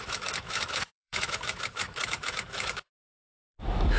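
Rapid, even clicking in two runs of about a second and a half each, with a short break between them, then silence for the last second. The clicks are typewriter-like.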